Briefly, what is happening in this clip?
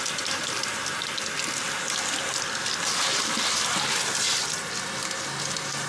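Water from a salon shampoo basin's handheld spray head running steadily over wet hair and splashing into the basin as shampoo is rinsed out.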